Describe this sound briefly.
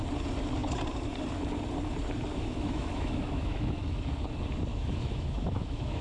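A motor running steadily, with wind rumbling on the microphone.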